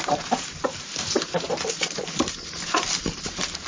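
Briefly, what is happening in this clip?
A flock of hens clucking as they feed on a pile of fresh greens, with many quick sharp pecking clicks as they strike and tear at the leaves.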